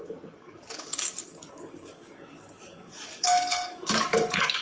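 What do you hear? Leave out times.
A knife cutting a raw potato by hand, with the pieces dropping into a pressure cooker: scattered knocks and scrapes.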